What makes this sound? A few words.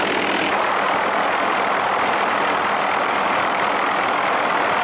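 helicopter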